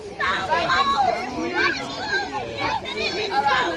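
Several children's voices calling and chattering over one another.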